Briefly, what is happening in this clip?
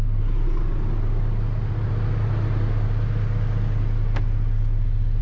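Truck engine idling steadily, a low even hum heard from inside the cab.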